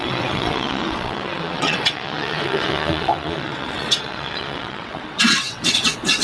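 Busy-street background hum with a few sharp clicks and clatters, and a quick run of them about five seconds in.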